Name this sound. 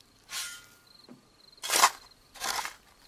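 clicks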